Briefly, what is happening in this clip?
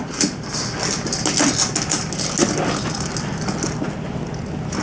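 Treat ball with kibble inside rattling and knocking as a dog noses and paws it across carpet.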